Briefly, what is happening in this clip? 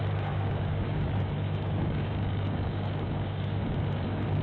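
Farmall tractor engine running steadily as the tractor drives along the road, a loud even drone with a deep steady tone, heard from the seat just behind the upright exhaust stack.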